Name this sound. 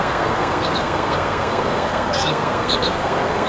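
outdoor ambience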